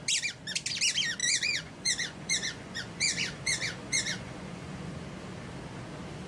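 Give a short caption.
A dog's squeaky toy being chewed.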